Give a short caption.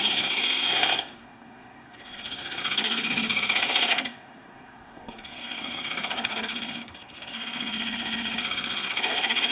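Bowl gouge cutting into a wood bowl blank spinning on a lathe.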